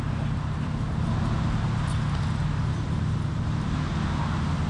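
Steady low rumble of road traffic and engine noise.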